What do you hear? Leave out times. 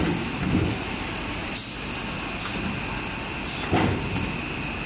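PE stretch film production machine running.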